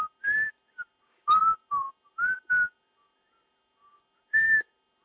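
A person whistling a string of short, breathy notes close to the microphone, seven in quick succession and one more near the end.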